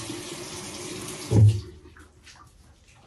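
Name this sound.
water tap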